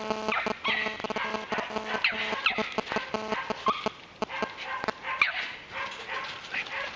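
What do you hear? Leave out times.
Young squirrel-dog pup barking and yipping in many short calls, coming in quick, irregular runs.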